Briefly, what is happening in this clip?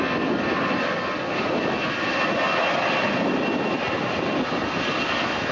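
Airbus A319-100 twin jet engines spooling up to takeoff thrust.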